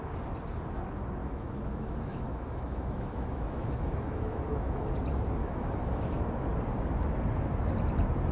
Berlin: Vermessungspunkt Friedelstraße / Maybachufer - Klangvermessung Kreuzkölln ::: 23.01.2012 ::: 11:09
23 January, ~11:00